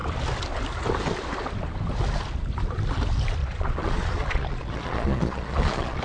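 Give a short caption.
Wind buffeting the microphone in a steady low rumble, with choppy sea washing and splashing around a kayak being paddled.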